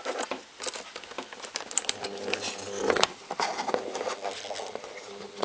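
Small metal and plastic parts of a dismantled electric fuel pump being handled and fitted together by hand. Irregular light clicks and scrapes come as the hard-to-turn motor is fiddled with.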